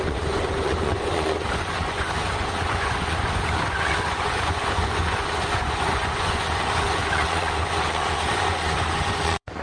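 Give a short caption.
Outboard motor on a small open boat running steadily at speed.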